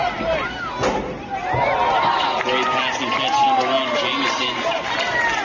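Football crowd shouting and cheering during a play, many voices overlapping, with a single sharp crack about half a second in.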